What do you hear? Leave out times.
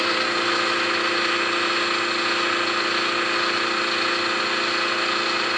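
A few light clicks and knocks as a tool is fitted in the spindle by hand.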